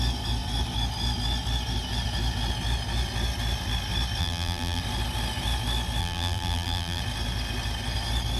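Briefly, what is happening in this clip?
Engine of a TorqStorm-supercharged Ram 1500 idling steadily, with a high whine that wavers slightly in pitch above the low rumble.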